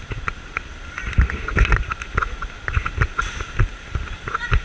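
Footsteps of someone walking along a paved sidewalk at about two steps a second, each step a low thump with a click, over a steady hum of street traffic and people.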